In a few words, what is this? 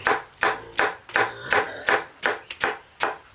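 chopping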